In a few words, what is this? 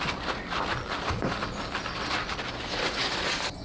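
paper towel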